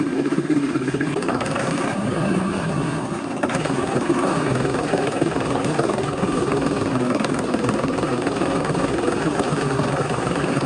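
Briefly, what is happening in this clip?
Small DC motor of a toy tractor's water pump running steadily.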